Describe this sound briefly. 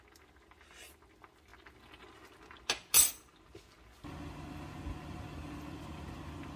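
Kitchen cooking sounds.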